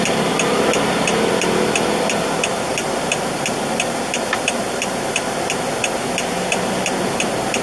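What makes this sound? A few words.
turn signal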